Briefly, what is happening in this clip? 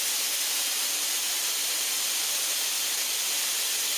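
Compressed air hissing steadily out of a 21-gallon Central Pneumatic air compressor tank through its opened ball valve. The tank is being bled down from about 110 psi toward the pressure switch's cut-in pressure.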